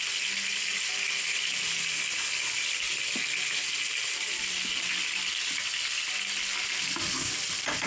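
Oil sizzling steadily in a frying pan as flour-coated pieces of trout and rock turbot shallow-fry, with a few clicks and knocks near the end.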